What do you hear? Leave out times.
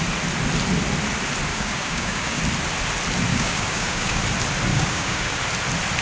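Heavy rain pouring steadily onto pavement and foliage, a dense even hiss.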